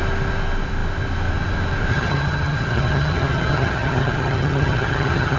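Twin Williams FJ44 turbofan engines of a Beechcraft Premier I business jet at taxi power, heard inside the cockpit as a steady rumble with a thin high whine over it.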